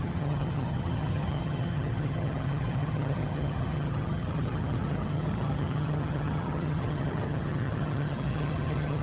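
Jet airliner engines running with a steady low rumble and a faint high whine.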